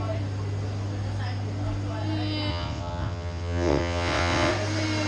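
Indoor shop background: a steady low hum with faint voices in the background, and a short rush of noise about three and a half seconds in.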